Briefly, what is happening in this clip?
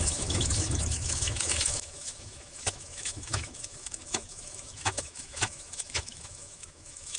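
Objects being handled and set down: a run of sharp clicks and knocks over a steady low hum and hiss.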